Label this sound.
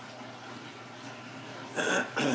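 cough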